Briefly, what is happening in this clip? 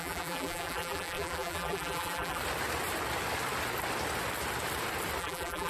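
Heavy rain falling in a steady hiss.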